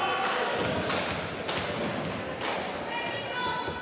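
A basketball bouncing on a hardwood gym floor, four thuds about half a second to a second apart, echoing in the hall. This is typical of a free-throw shooter dribbling before the shot.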